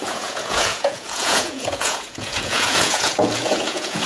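White tissue paper rustling and crinkling in irregular bursts as it is pulled off a drinking glass being unwrapped.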